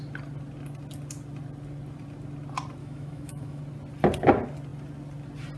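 A spoon clinking and scraping as jerk seasoning paste is spooned from a jar onto raw chicken pieces in a bowl. There are a few light clicks, then two sharper knocks about four seconds in, over a steady low hum.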